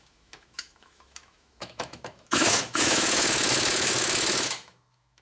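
A power tool spinning a threaded part in and out to burnish the threads on a 1942 Harley-Davidson WLC transmission part. It runs in a short burst, then for about two seconds before stopping, after a few light metallic clicks.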